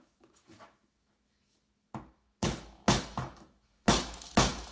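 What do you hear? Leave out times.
Hammer driving short nails into the thin wooden stands of a craft table tennis kit: a few light taps.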